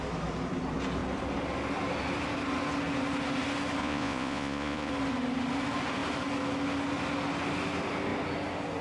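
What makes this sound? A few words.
excavator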